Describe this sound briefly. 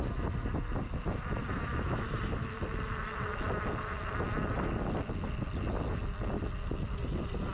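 Road traffic: cars passing, over a steady low rumble of wind and road noise on a camera riding along on a moving e-bike.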